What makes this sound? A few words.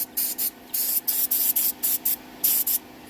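paint spray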